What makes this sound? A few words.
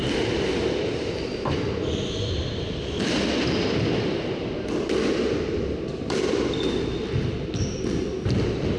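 squash ball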